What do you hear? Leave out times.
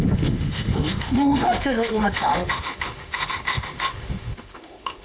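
A machete blade scraping and shaving a wooden board in quick, repeated strokes.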